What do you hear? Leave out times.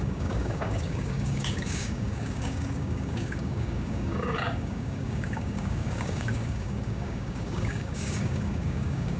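Canaries bathing in a shallow stone birdbath.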